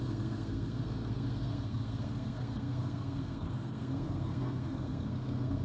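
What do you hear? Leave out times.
Rally car engine idling steadily.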